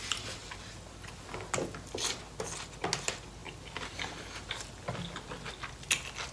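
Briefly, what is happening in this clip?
A plastic fork scraping and stabbing at food in a foam takeout box, with close-miked chewing.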